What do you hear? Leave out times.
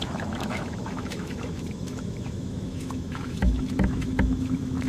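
Water splashing and sloshing.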